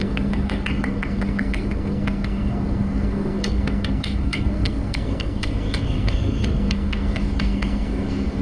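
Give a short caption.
Alexandrine parakeet making quiet clicking sounds, in runs of quick ticks, with a couple of faint high squeaks, over a steady low hum.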